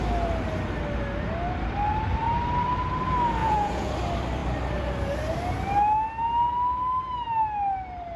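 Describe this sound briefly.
Fire engine's siren wailing, one tone sweeping slowly up and down.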